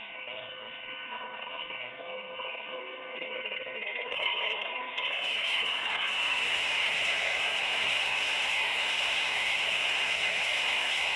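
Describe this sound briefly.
HO scale model train rolling along the track, picked up by a camera taped to the flat car it rides on: a loud, continuous rattling rumble of wheels on rail.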